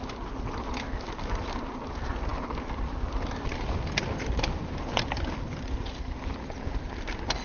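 Mountain bike descending a dry dirt trail at speed: steady rumble of tyres and bike over the ground, with scattered sharp clicks and rattles.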